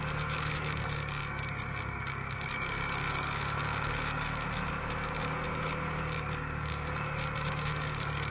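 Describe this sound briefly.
Motorcycle engine running under way, with heavy wind rush over the microphone.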